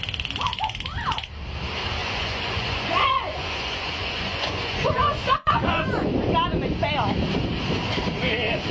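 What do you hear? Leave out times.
Indistinct voices during a struggle on the ground, over a steady rush of noise.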